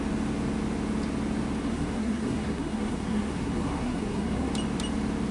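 A steady machine hum with a constant low tone, and two brief clicks about four and a half seconds in.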